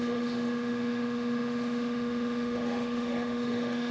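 Steady electrical hum of a few constant pitches, with an even hiss over it.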